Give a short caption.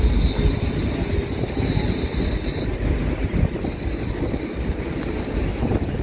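Electric multiple-unit trains on overhead-wire track.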